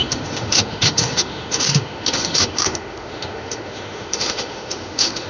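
Scattered light clicks and taps, irregularly spaced, from slingshot gear being handled: a slingshot and its band sets being picked up and swapped.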